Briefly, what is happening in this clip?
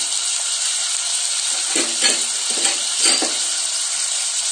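Chopped onions frying in oil in a metal pot, a steady sizzle.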